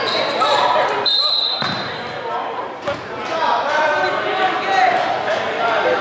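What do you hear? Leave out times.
Basketball being dribbled on a hardwood gym floor, with sneaker squeaks and players and spectators calling out, all echoing in a large gym.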